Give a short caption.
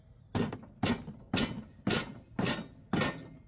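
Hammer blows on a steel strip clamped in a bench vise, shaping sheet metal.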